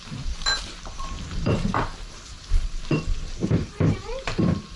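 Meat sizzling in a tabletop electric pot, with a series of sharp clinks and taps of chopsticks and utensils against the pot and dishes.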